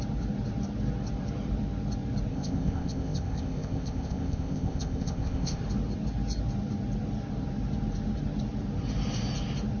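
Light, quick scratches of a soft paintbrush dry-brushing paint onto a plastic model cockpit part, over a steady low hum.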